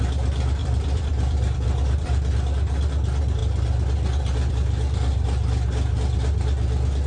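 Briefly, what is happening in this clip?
1976 Chevrolet Camaro's engine running steadily with a deep, low rumble, on its first run after sitting about ten years.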